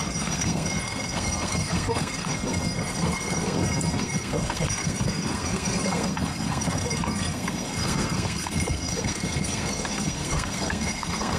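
Hooves of a pair of harnessed driving horses on a packed snow track: a steady, irregular run of muffled footfalls as the team moves along.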